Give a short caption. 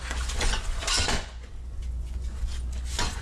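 Steel parts of a Chicago Electric flat-pack welding table being handled and unpacked: a string of irregular clinks and knocks.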